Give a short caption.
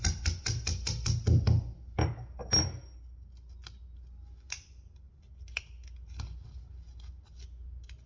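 Small sharp clicks and scrapes of a screwdriver tip prying at a hard plastic clothing security tag, scattered singly.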